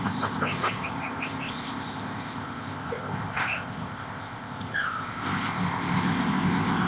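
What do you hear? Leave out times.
Domestic hens clucking softly.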